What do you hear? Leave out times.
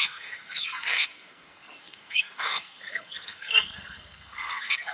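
A flock of parrots, rainbow lorikeets and crimson rosellas, squawking at a feeder.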